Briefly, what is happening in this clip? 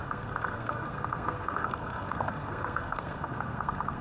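Irregular light clicking and scrabbling, in quick clusters, from a newborn Maltese puppy's claws and paws on a vinyl floor as it crawls and shifts.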